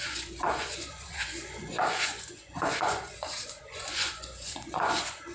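A hand kneading desiccated coconut with condensed milk and butter in a glass bowl. Faint rustling is broken by several sharp clicks as the fingers knock against the glass.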